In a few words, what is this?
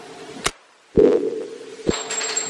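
pistol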